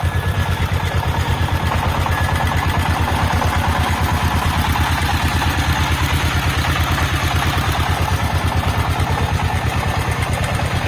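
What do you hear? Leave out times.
The 24-horsepower single-cylinder diesel engine of a three-wheeled công nông farm truck, running close by with a fast, even chugging while the truck creeps along.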